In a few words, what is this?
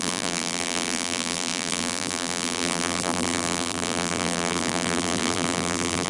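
coffee roaster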